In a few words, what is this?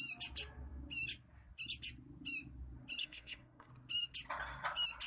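bulbul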